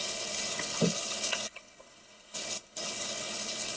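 Steaks searing in hot frying pans, a steady sizzle. A short click comes about one and a half seconds in, and the sound then cuts out for about a second before the sizzle returns.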